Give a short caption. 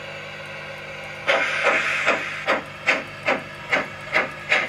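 Garden-railway model steam locomotive setting off.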